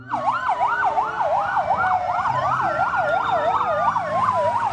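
Fire engine sirens: a fast yelp sweeping up and down about three to four times a second, with a slower wail rising and then falling underneath it, over the low hum of the truck engines.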